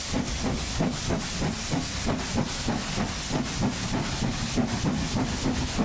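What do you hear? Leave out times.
Steam-hauled train in motion, heard from an open carriage window: the locomotive's exhaust beats in rapid succession with hissing steam, over the steady rumble and clatter of the coach wheels on the rails.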